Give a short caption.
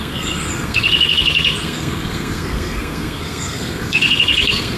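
Small songbirds singing.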